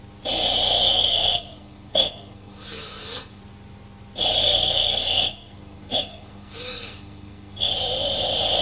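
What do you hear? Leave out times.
A karateka's forceful ibuki breathing through the Sanchin kata.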